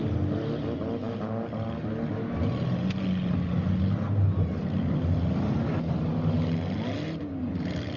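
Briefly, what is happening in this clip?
Several demolition derby cars' engines revving up and down at once, each rising and falling in pitch on its own, in a loud, continuous mix.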